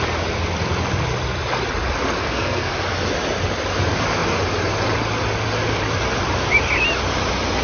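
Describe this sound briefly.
Small sea waves breaking and washing onto a sandy shore, a steady hiss of surf.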